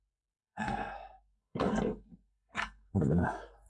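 A man's voice: a breathy sigh about a second in, followed by a couple of short mumbled vocal sounds.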